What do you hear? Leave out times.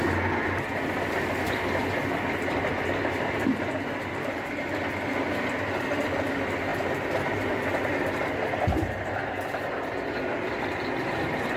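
Borewell drilling rig's tractor engine running steadily, driving the cable-winch drums that hoist the bore pipe.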